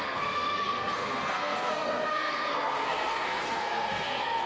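Gym noise during a basketball game: a basketball bouncing on the court amid the constant chatter of a crowd in a large hall.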